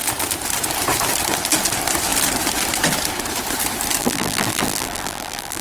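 Tall grass rustling and swishing against the legs of someone wading through it on foot, a dense run of brushing and crackling sounds.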